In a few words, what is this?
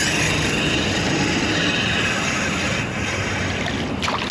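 fishing reel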